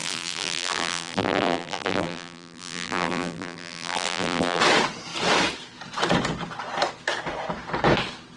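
Plastic packaging rustling as a Pittsburgh socket set is pulled from its wrapper and box, broken by a few knocks of its hard plastic case on the wooden bench. A sharp click near the end as the case's latches are worked.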